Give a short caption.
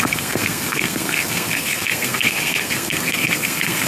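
Cat licking ice cream out of a small cup.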